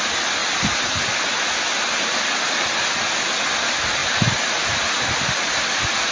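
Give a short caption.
Waterfall spilling down a granite rock face into a plunge pool: a steady, even rush of falling water.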